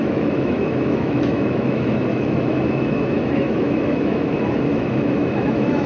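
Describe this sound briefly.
Alstom R160A subway car heard from inside while the train runs at steady speed: a constant rolling noise with a steady high-pitched whine, no change in pace throughout.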